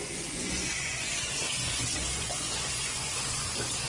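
Kitchen faucet running into a stainless steel sink while hands are rubbed and washed under the stream, the water splashing more from about one and a half seconds in.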